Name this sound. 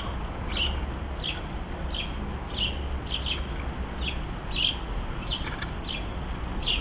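songbird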